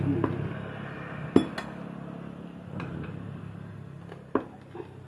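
A few sharp metallic clinks of workshop tools knocking together, spread out and irregular, over a faint steady low hum. A vehicle's engine fades away at the start.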